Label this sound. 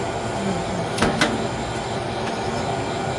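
kitchen scissors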